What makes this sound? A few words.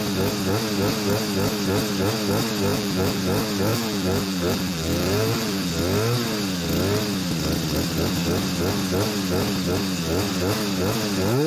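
chainsaw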